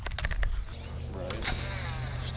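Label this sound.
airplane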